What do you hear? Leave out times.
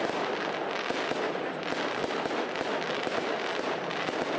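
Aerial fireworks display: a dense, unbroken crackling and popping of many small bursts, with no single loud bang standing out.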